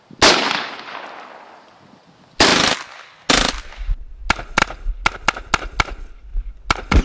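Rifle gunfire: a few single shots, each with a long echoing tail, then a rapid string of about seven shots fired roughly four a second, and two more near the end.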